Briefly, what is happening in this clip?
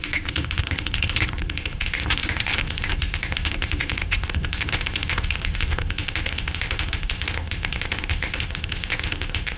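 Fast, continuous typing on a Zoom65 custom mechanical keyboard fitted with lubed Durock POM linear switches and GMK Redacted ABS keycaps, built with the tape mod and plate foam: a dense, even stream of key strikes.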